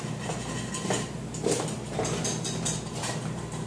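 Light, scattered clicks and knocks of utensils and cookware handled at a stove, over a steady low hum.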